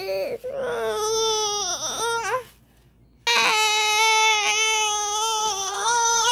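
A baby crying in long, steady wails, with a falling, wavering cry about one and a half seconds in. It breaks off for most of a second about two and a half seconds in, then wails again.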